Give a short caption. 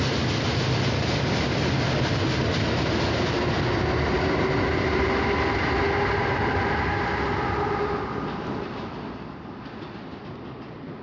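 Amtrak Keystone passenger train rolling past a platform, its wheels clicking over rail joints.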